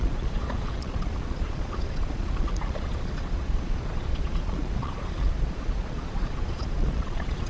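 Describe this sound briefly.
Kayak paddling on calm water: the paddle blades dipping, with soft irregular splashes and drips against the hull, over a steady low rumble.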